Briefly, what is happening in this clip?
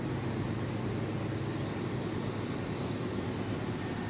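Railway locomotive running steadily: a loud, unbroken mechanical drone with a deep hum and a few steady higher tones.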